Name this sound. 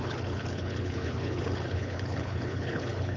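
garbage disposal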